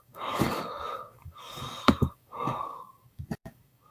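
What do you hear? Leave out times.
A person's breathy wheezing.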